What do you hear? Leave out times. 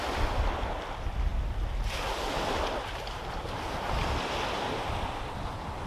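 Small waves breaking and washing up a sandy beach, with wind buffeting the microphone as a low rumble.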